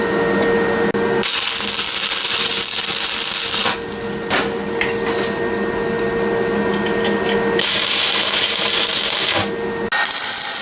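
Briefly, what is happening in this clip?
Stick (MMA) arc welding on steel.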